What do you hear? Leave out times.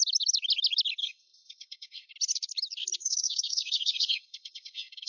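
Wren singing.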